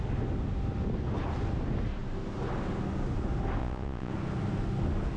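Boat running at speed over open water: steady wind noise on the microphone and water rushing past the hull, with a low engine hum underneath.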